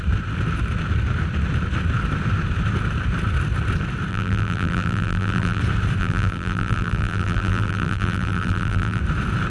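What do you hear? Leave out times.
Steady wind noise on an action camera's microphone, mixed with the motorcycle's engine and road noise, while riding at steady highway speed.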